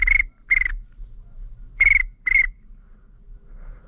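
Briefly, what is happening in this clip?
Duck whistle call blown close by in short paired high whistles, calling to drakes overhead: two quick pairs of notes.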